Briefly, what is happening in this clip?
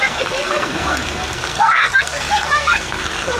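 Water splashing and running steadily on a splash pad.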